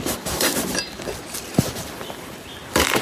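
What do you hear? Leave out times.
Dry wood snapping and crackling over light rustling, with a few sharp cracks.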